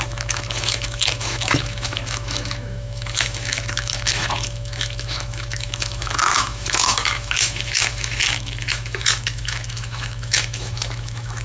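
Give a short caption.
A dog crunching and chewing crisp scorched rice crust (nurungji).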